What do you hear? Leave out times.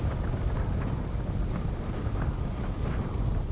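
Steady low rumble of wind buffeting the camera's microphone: airflow past a paraglider pilot in flight.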